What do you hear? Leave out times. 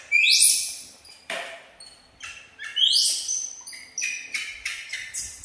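Baby macaque giving short, high-pitched squeals again and again, each one dropping in pitch, in clusters of two or three, typical of begging while waiting for food. Soft rustling and handling noise underneath.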